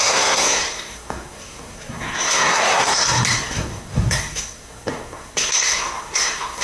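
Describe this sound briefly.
An executive office chair being handled and turned over during repair: scraping and rustling swishes as its parts shift.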